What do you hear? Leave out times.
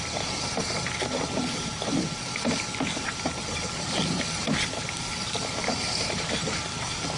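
Sewer inspection camera's push cable being pulled back out of the sewer line: scattered sharp clicks and knocks, about six in all.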